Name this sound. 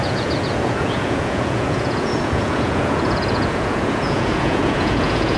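train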